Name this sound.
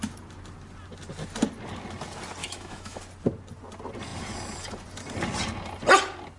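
dog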